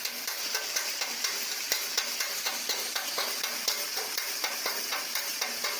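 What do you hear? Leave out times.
Water from a pipe pouring and splashing onto the paddle wheel of a water-driven bird and rat scarer.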